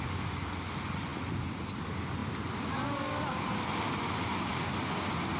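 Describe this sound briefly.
Ocean surf breaking and washing over shoreline rocks in a steady rush, with wind buffeting the microphone.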